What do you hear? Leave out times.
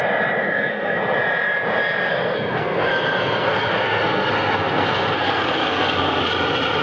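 Twin turbofan engines of a Cessna UC-35D Citation Encore whining steadily at low thrust as the jet taxis.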